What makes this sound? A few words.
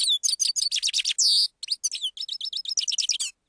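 goldfinch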